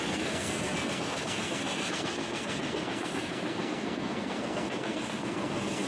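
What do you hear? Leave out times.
Covered hopper cars of a BNSF freight train rolling past, their steel wheels clattering on the rails in a fast, steady rhythm.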